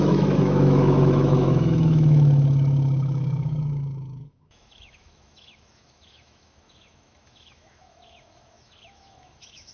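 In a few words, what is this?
birds and insects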